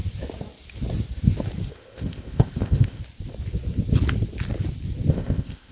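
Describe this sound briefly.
Footsteps on a dry, cracked earthen path: irregular soft thuds and scuffs with low rumble.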